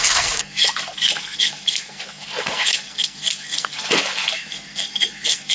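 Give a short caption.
A whole fish being rinsed and swished by hand in a shallow stream.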